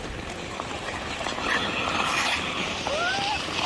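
Ice skate blades swishing and scraping across the ice, with a couple of louder scraping strokes around the middle.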